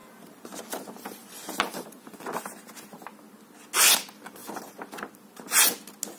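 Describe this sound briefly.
Knife blade slicing through a sheet of paper.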